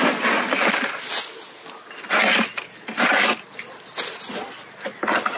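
Hand weeding in garden soil: a series of short rustling, scraping strokes, the loudest about three seconds in.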